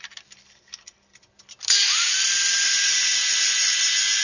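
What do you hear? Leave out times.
A power tool cutting or grinding the steel billet runs steadily with a fixed whine.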